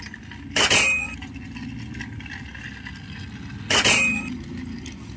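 Two sharp plastic-and-metal clicks about three seconds apart, each with a short ringing: AA batteries being pressed into a plastic toy train's battery compartment against its spring contacts.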